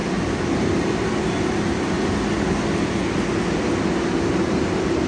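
Danhai light rail train standing at the platform, giving a steady, unchanging hum with one held tone.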